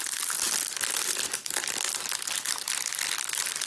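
Small self-seal plastic bags of diamond-painting drills crinkling and rustling as they are handled, busier in the first couple of seconds and fainter after.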